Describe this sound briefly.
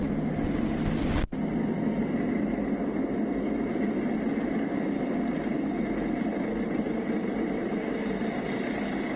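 M-95 Degman main battle tank on the move: engine and running gear sounding steadily.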